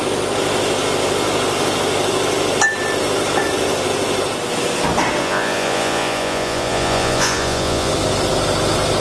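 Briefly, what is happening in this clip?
Steady hum of factory machinery, with a few sharp metallic clinks as steel tubes and fittings are handled.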